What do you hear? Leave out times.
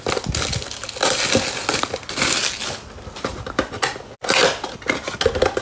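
A cardboard blaster box of trading cards being torn open by hand, with plastic wrapping crinkling.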